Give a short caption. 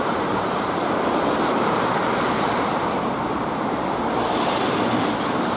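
Steady road traffic noise: cars passing on a multi-lane road, an even rushing of tyres and engines.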